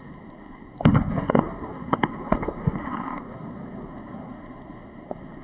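Aerial firework shells bursting: one loud bang about half a second in, followed by a scatter of sharper pops and cracks over the next two seconds, then a single faint pop near the end.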